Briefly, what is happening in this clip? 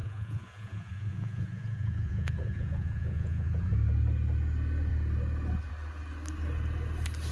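Motorboat engine running steadily with a low hum.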